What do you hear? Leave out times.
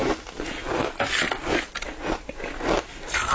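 Close-up crunching and chewing of matcha shaved ice, bite after bite in a rapid, continuous crackle of ice breaking between the teeth.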